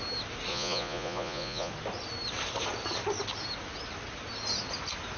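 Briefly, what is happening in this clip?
Chickens clucking and peeping in the background: many short, high, falling peeps repeat throughout.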